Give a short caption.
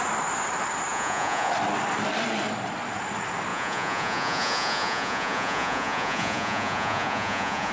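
1969 Dodge Charger 'General Lee' engine running loud as the car pulls away.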